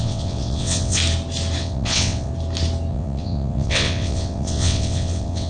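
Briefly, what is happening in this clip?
Large scissors cutting through folded black paper.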